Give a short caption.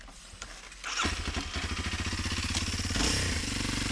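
Scattered knocks and clicks.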